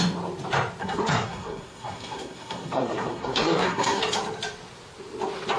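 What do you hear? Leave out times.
Irregular clicks, knocks and scrapes of hand work on a metal conduit fitting.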